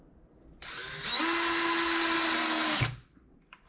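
DeWalt cordless drill starting about a second in, spinning up to a steady whine and running for about two seconds before stopping abruptly.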